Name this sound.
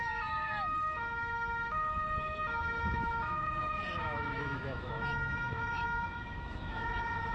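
siren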